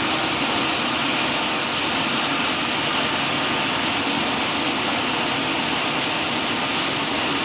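Natural gas hissing steadily out of a ruptured gas main, a loud even rush with no breaks, after an excavator bucket struck the pipe.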